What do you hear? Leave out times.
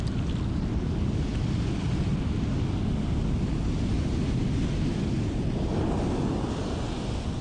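Large ocean surf breaking and washing up the beach, with wind buffeting the microphone.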